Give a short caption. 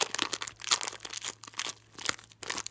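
Glossy slime being squeezed from a plastic piping bag and worked by hand, giving sticky crackling and clicking.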